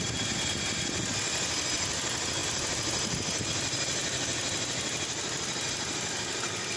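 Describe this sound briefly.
2004 Toyota Kijang Kapsul engine idling steadily, heard close up in the open engine bay.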